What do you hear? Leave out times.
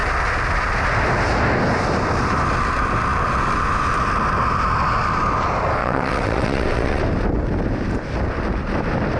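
Wind rushing over the camera microphone together with longboard wheels rolling fast on asphalt during a downhill run.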